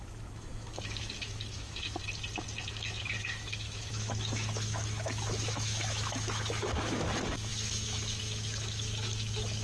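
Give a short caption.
Flour-dredged fish fillets frying in hot oil in a cast-iron skillet on a camping stove.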